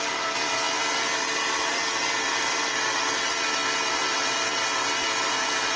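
Scalextric RX-41 slot-car motor running flat out while submerged in alcohol inside a closed plastic box, a steady whine over a hiss at an even speed. It is being run at full power so that the spinning armature flushes carbon, grease and lint out into the alcohol.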